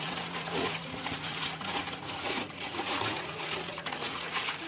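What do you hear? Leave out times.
Baking paper crinkling as it is pressed and smoothed into a baking dish.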